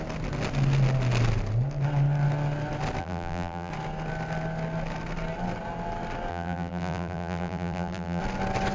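Ford Puma rally car's engine heard from inside the cabin, pulling hard along a gravel stage. The revs dip about half a second in, climb again and hold high, then fall near the end as the driver lifts or changes gear.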